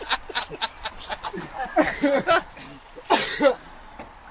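Indistinct voices, with a short harsh cough about three and a half seconds in.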